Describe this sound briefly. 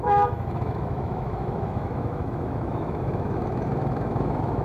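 Steady traffic din of idling and creeping cars and motorcycles in a slow jam.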